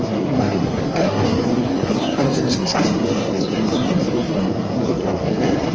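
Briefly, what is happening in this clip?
Express passenger train running at speed over a river bridge, heard from inside a coach: a steady rumble of wheels on rails, broken by a few sharp wheel clacks.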